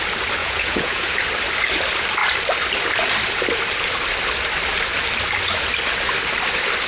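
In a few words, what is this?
stream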